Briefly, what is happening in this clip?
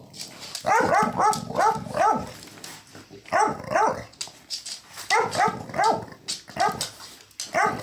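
A pit bull and a miniature pinscher growling and barking in play over a rubber chew toy.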